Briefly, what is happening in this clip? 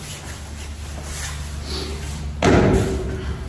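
Whiteboard eraser rubbing faintly over the board, over a steady low room hum.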